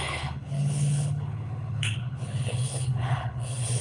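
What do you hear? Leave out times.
Close-miked breathing and mouth sounds of a person eating momos: several short breaths or sniffs through the nose over a low steady hum.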